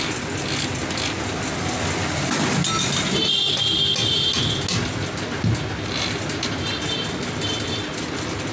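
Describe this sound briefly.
Metal clicks, knocks and clinks from the Karizma R gearbox's gears and shafts being turned and worked by hand to check the gear engagement after fitting.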